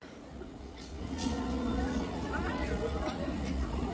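Crowd of fans and photographers calling out and chattering over a steady low rumble, with a few sharp clicks. The voices get louder about a second in.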